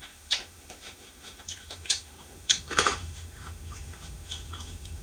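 Close-miked chewing and biting of fried chicken wings: soft, irregular wet clicks and crisp crackles, with one louder crunch about two and a half seconds in.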